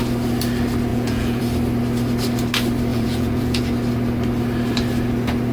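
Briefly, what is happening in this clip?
A steady low electrical hum, with scattered light clicks and rustles of a package being handled and opened by hand.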